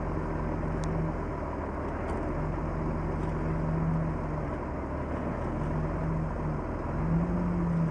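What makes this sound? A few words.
bulldozer engine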